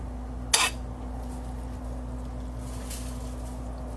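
A single brief clink of a utensil against a metal pan about a second in, over a steady low hum.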